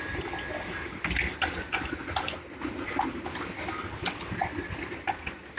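Chocolate Labrador eating soft, wet food from a stainless steel bowl: irregular wet smacking, lapping and chewing, several small clicks a second.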